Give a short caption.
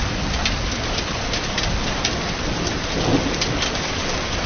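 Heavy rain falling steadily, a dense even hiss.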